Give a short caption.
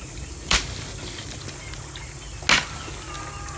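A hoe blade chopping into red clay soil.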